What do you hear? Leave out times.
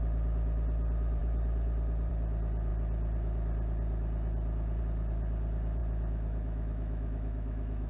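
1992 Toyota Aristo's 2JZ-GTE twin-turbo 3.0 L straight-six idling steadily through its Apexi performance exhaust, just after a cold start with the engine and mufflers still cold.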